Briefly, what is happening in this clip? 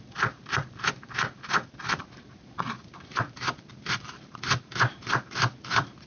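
Kitchen knife finely chopping onion on a plastic cutting board.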